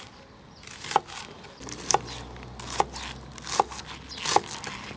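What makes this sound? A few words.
kitchen work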